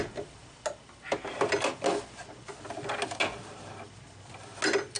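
Scattered sharp clicks and light knocks with soft rustling, from hands handling a sewing machine and the cloth just sewn on it as it is drawn out from the machine. A cluster of clicks comes about two seconds in, with another near the end.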